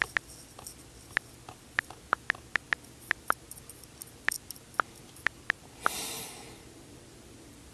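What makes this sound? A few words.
clicks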